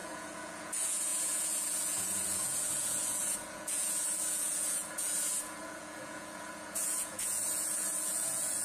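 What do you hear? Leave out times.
Gravity-feed air spray gun hissing as it sprays paint onto a car bumper.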